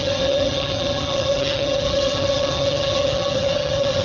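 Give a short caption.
Steady machine hum from car wash equipment, one unchanging pitched tone over a rushing noise, with a few brief knocks.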